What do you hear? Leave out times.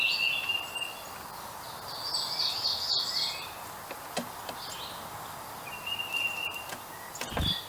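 Small songbirds calling.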